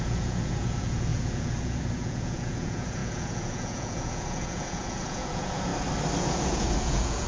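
Outdoor suburban ambience: a steady rumble of road traffic, swelling near the end as a vehicle draws closer.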